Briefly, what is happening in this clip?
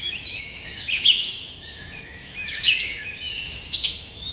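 A chorus of many small birds chirping and singing, with quick overlapping calls and short down-slurred whistles.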